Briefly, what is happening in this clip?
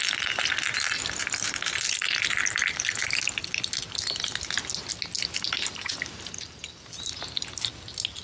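An egg frying in a small metal pan on a can stove, sizzling with many small pops.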